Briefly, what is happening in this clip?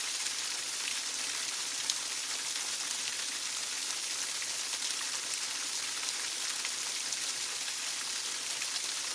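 Small waterfall, a thin stream of water falling onto wet rocks and pebbles, splashing steadily with a close, hissy patter.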